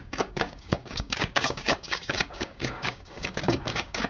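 A tarot deck being shuffled by hand: a quick, uneven run of card clicks and flicks.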